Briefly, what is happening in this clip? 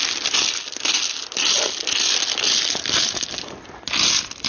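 Small three-tined metal hand rake scraping and raking through a pile of gravel.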